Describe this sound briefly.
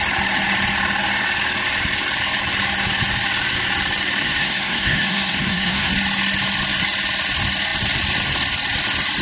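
CNC wood lathe's cutting tool facing a spinning wooden disc.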